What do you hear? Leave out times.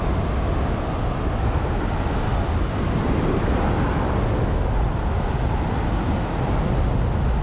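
Wind rushing over the microphone in flight, a steady heavy rumble with a hiss on top, the airflow of a paraglider in the air.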